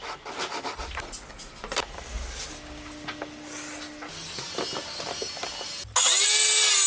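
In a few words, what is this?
circular saw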